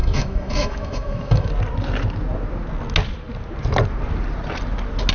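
Large bolt cutter working on the 10 mm steel shackle of a U-lock: scattered clicks and creaks of the jaws and handles, then one sharp, loud metallic snap about two and a half seconds in, followed by a smaller knock.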